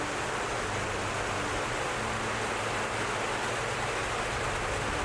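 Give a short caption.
Steady hiss of heavy rain.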